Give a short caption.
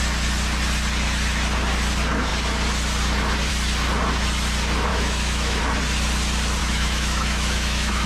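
Pressure washer running steadily, its high-pressure water jet hissing against corrugated metal shed siding as it strips moss and grime, over the steady hum of the machine.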